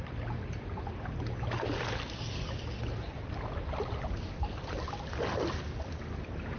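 River water running, with a steady low rumble. Three short sloshing splashes come about one and a half, three and a half and five and a half seconds in.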